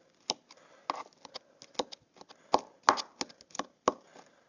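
Metal fork jabbing at soft avocado pieces in a small wooden bowl, mashing them for guacamole, with a run of irregular sharp taps as the fork hits the bowl.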